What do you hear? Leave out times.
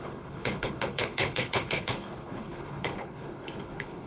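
Metal teaspoon clinking against a small drinking glass of borax water as it is stirred and scooped.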